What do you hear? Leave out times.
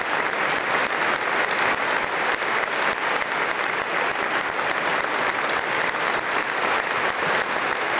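Steady applause from a large audience clapping.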